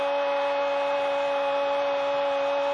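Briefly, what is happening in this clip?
A Spanish-language football commentator's goal call.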